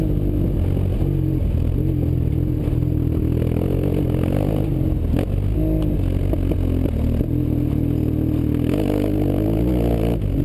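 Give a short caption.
BMW R 1150 GS flat-twin boxer engine running through an aftermarket Fresco exhaust, revs rising and falling with throttle while riding on gravel, with some clatter and scrape from the loose surface.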